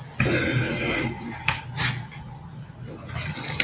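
Handling noise: a rustle and rub, two sharp clicks just before the middle, then rustling again near the end, as objects are moved about close to a microphone.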